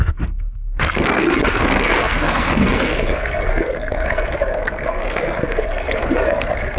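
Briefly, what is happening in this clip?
Muffled underwater sound picked up by a GoPro in its housing: water rushing and gurgling around the camera, swelling and easing as it is moved, with bubbly splashes and a faint steady hum underneath.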